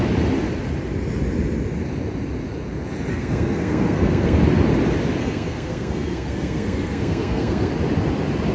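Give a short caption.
Ocean surf breaking on a beach: a continuous wash of waves running up the sand and drawing back.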